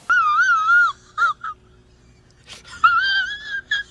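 A man crying in a high, wavering falsetto wail. There is one long cry near the start, a couple of short sobs, and a second long wail near the end.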